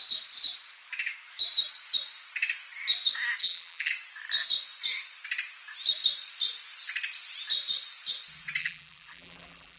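A bird calling over and over, a short high chirp phrase repeated about once a second, with lower notes in between. It stops shortly before the end.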